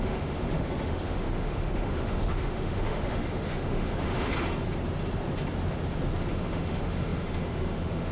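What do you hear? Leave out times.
MAN A20 Lion's City Ü city bus driving, heard from on board: a steady low engine and road drone.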